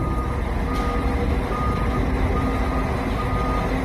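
Warning alarm on a Doosan DX800LC-7 excavator beeping about once a second, a single high pitch, over the steady running of its diesel engine.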